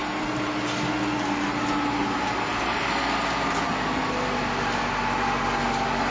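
Backhoe engine running steadily in the background, an even mechanical drone with a faint steady hum.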